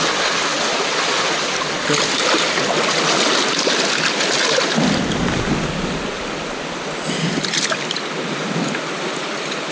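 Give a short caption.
Shallow stream water running steadily around wading legs, with wind rumbling on the microphone.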